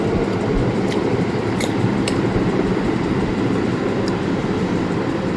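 Steady low rumbling background noise, with a few light clinks of a metal fork against the plate.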